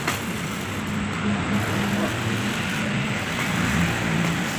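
Stick arc welding on a steel gate pipe: the electrode arc sizzling steadily, with a low hum underneath.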